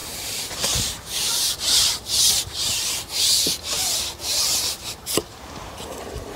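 Carbon fishing pole being shipped back to land a hooked fish: a run of about nine scraping rubs, roughly two a second, as the pole slides back, ending with a light knock.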